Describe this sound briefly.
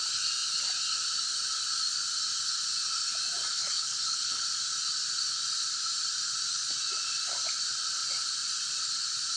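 Wood campfire crackling with scattered small pops, over a steady high hiss in several bands.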